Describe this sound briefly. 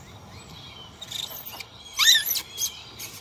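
Backyard birds chirping.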